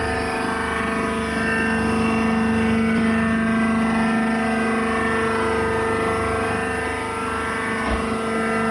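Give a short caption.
Wood shavings baler's hydraulic power unit (electric motor and pump) running steadily with a constant hum.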